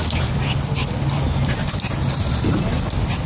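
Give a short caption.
A Toy Manchester Terrier and a Labradoodle play-fighting, with low dog growling in two long stretches and scattered light ticks and rustles.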